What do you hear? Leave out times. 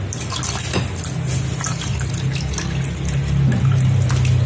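Milk pouring and splashing into a glass bowl of moistened semolina.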